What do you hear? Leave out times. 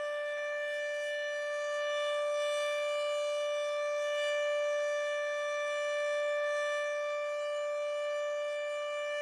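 American Signal OM-120 outdoor warning siren sounding a loud, steady tone held at one pitch, with no rise or fall.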